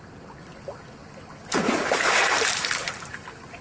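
Splash of a hand-made spear driven into shallow creek water, sudden about one and a half seconds in and fading over about a second and a half. Before it only the faint run of the stream is heard.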